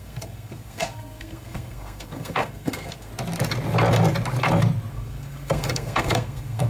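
Janome Secio 8200 sewing machine zigzag-stitching over a bead chain under a bead foot: a few separate clicks, then a short run of stitching about halfway through, with a low motor hum and clattering needle mechanism, and more single clicks near the end.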